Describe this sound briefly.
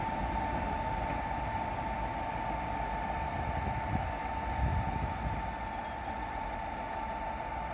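Class 45/1 diesel-electric locomotive's twin-bank Sulzer 12-cylinder engine running with a low rumble and a steady high whine, fading slowly as the locomotive draws away at low speed to couple up to its train.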